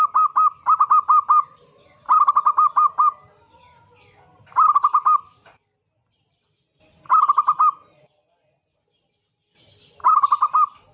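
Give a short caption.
Zebra dove (perkutut) singing loudly.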